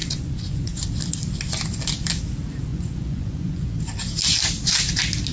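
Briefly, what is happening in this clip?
Paper packaging rustling and tearing in two spells of short crinkly scrapes.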